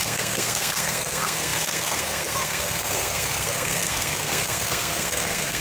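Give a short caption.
Shallow, rocky river rushing over stones in a steady, even wash.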